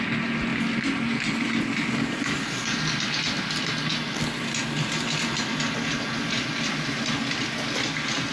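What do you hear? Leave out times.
HO scale model trains running on the layout's track: a steady low motor hum with many irregular small clicks as the wheels pass over the rail joints.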